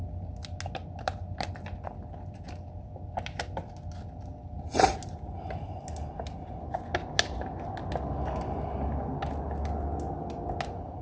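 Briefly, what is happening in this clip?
Vinyl decal's waxy backing paper being peeled off the clear plastic transfer sheet by hand.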